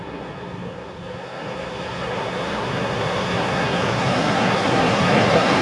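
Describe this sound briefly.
Rushing river water over rocks, a steady noise of white water.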